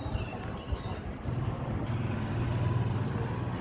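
Sightseer boardwalk tram car running as it rolls past: a steady low hum that swells louder about halfway through.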